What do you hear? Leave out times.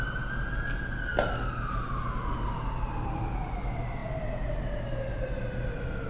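A siren wailing.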